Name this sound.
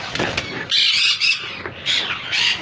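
parakeet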